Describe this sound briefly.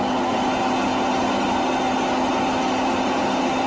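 Electric mixer grinder running steadily at high speed, blending plums with milk, sugar and ice.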